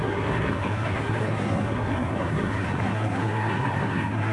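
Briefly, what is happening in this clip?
Sarnath Express passenger coach running at speed, heard through an open doorway: the loud, steady running noise of wheels on the track.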